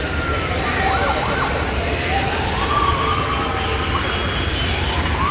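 A siren wailing, its pitch sliding up and down with a couple of quick swoops about half a second in, over a steady low rumble.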